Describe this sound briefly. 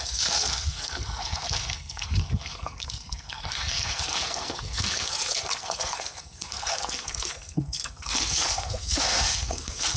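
Muddy water in a shallow rice-field ditch splashing, sloshing and trickling as it is stirred by hand and scooped with a plastic bucket.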